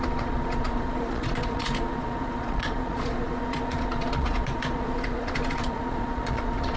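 Typing on a computer keyboard: single keystrokes clicking slowly and irregularly, with short pauses between them.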